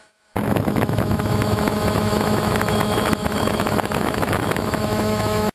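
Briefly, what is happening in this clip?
DJI Phantom quadcopter's motors and propellers buzzing.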